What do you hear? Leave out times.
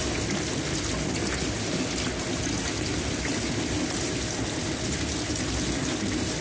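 Steady rain falling onto a wet, puddled walkway.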